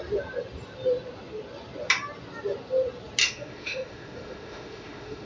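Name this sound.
clicks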